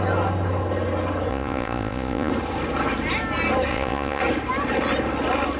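Twin Wright R-2600 radial engines of a North American B-25J Mitchell droning steadily during a flypast, with people talking over it in the second half.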